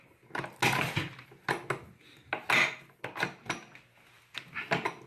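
Hand-lever button-badge press clinking and clunking, a series of sharp irregular metal knocks as the dies are shifted and the lever is worked to press the photograph and clear cover sheet into the magnet's faceplate.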